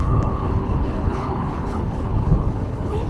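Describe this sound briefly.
Wind rumbling on the microphone, an uneven low buffeting, with faint voices in the background.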